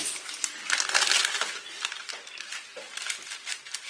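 Clear plastic sheet crinkling and rustling as it is folded over a dough round and pressed down by hand. It is loudest in the first second and a half, then lighter, scattered crackles.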